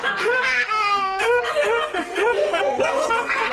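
A baby laughing hard in a quick run of short, high-pitched rising-and-falling bursts, cracking up.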